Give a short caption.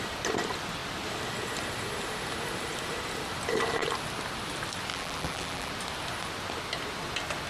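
Hands handling a metal hurricane oil lantern: scattered clicks, taps and a few sharper knocks.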